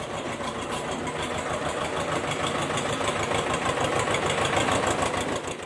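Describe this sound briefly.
Motor sound of a mini toy tractor running steadily with fast, even pulsing, growing slightly louder.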